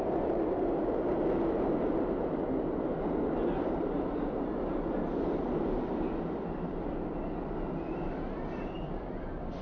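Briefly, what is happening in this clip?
A New York City Subway R62A train on the 1 line, loud running and wheel-on-rail rumble in an underground station.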